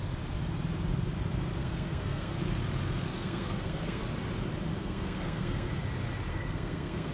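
Steady low rumble of distant engines, with no distinct events.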